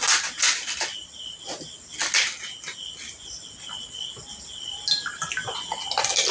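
Crisp fuchka (pani puri) shells cracking as they are poked open and bitten, a few sharp crunches spaced a second or more apart, with a cluster of them near the end.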